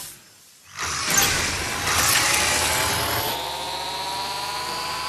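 A vehicle engine starting up as its throttle lever is pushed: a loud rush of noise about half a second in, a rising whine, then a steady hum with a high, slowly climbing tone.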